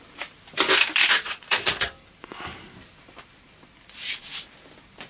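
Hands handling objects on a bench: a short click, then a cluster of quick clatters and rustles about a second in, followed by a few faint scrapes.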